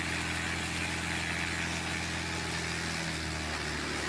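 Light aircraft piston engine and propeller running steadily near full throttle in a ground run-up, smooth and even with no sign of trouble. A little over three seconds in, the pitch drops slightly as power eases back.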